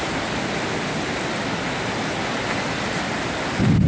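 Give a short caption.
Heavy tropical rain falling on a flooded yard and road, a steady hiss.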